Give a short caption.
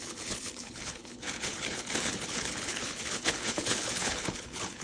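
Thin white plastic takeout bag crinkling and rustling continuously as hands pull it open and work it off a takeout pizza pan, with many small irregular crackles.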